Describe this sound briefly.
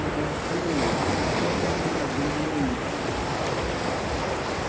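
Steady rush of ocean surf breaking on the beach, swelling and easing a little over time.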